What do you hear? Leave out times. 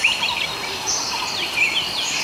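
Woodland ambience.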